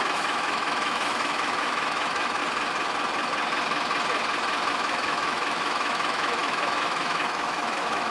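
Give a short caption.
Bus engine idling, a steady drone with no change in pitch.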